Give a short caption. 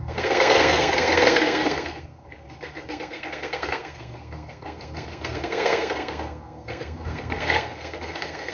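A small machine running with a fast, even rattle over a low hum, swelling and fading in irregular surges.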